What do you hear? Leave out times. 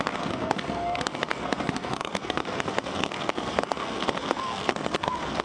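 Fireworks display: aerial shells bursting overhead, with a dense, continuous run of sharp cracks and bangs in quick succession.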